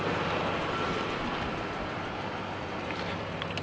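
Idling 2003 Dodge Ram 2500 Hemi V8 with its newly replaced electric condenser fan running: a steady hum and rushing air that eases slightly in level. A couple of light clicks near the end.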